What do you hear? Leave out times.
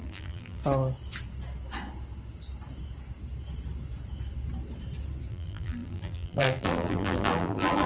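Crickets chirping steadily in a high, pulsing drone, with a few brief louder noises now and then.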